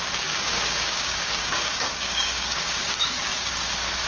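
Taro and ginger sizzling steadily in hot oil in a cooking pot while being sautéed, with a few light ticks.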